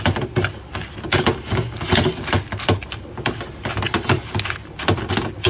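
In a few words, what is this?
spoon and bowl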